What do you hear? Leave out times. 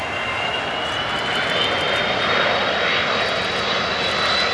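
Airbus A330-200F freighter's jet engines on final approach: a continuous rushing noise with a high whine. The noise grows louder and the whine climbs in pitch as the aircraft draws near. It is loudest as the plane passes, after which the whine drops in pitch as it moves away toward the runway.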